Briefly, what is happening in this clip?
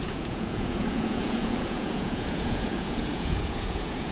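Steady wind buffeting the microphone, with ocean surf washing against the rocks below.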